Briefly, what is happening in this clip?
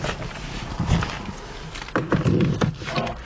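Scattered clicks, knocks and rustles of handling inside a Mercedes-Benz C220 coupé's cabin.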